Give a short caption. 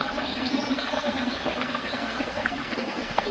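Small birds chirping and singing over a steady outdoor hiss.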